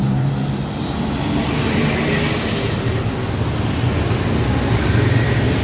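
Busy street traffic: cars and motor scooters passing close by, with a continuous low engine hum over road noise. The hum dips about half a second in and builds again toward the end.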